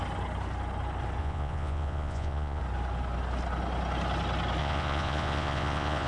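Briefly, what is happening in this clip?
Diesel engine of a 1992 Ford LTL9000 dump truck running.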